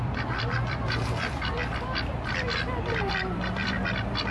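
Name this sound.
duck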